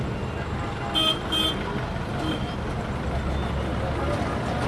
Floor, Media House, Park St, Park Street area, Kolkata, West Bengal, Inde - Calcutta - Park-Street
Calcutta - Park-Street
Park Street a une petite particularité. Elle est en sens unique mais celui-ci change au cours de la journée.
Ambiance de rue.
West Bengal, India